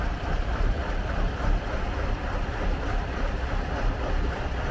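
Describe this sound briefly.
Magirus Deutz truck's air-cooled Deutz diesel engine running as the truck drives along, with road noise. It makes a steady, low drone whose level wavers slightly.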